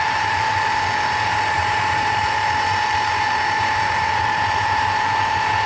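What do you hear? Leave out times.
Ilyushin Il-62 jet airliner's turbines running with a steady high whine over a broad rush, holding one pitch throughout while the aircraft stands still.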